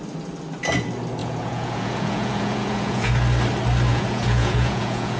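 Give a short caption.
Microwave oven running with a steady hum.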